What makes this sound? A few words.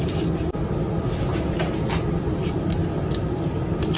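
hacksaw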